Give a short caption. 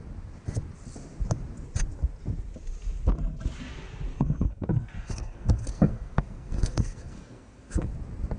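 Irregular knocks, clicks and scrapes of curved corrugated steel grain-bin sheets being handled, with boots stepping on a concrete floor, over a low steady rumble.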